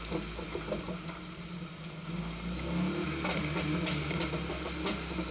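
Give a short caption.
A 4x4's engine labouring at low speed through mud and ruts.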